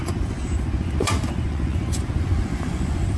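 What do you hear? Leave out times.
Steady low rumble of road traffic.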